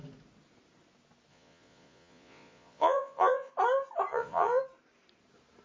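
A boy's voice imitating Godzilla's roar as a quick run of about six yelping 'arf' barks over roughly two seconds, each falling in pitch. A soft low thud comes under half a second in.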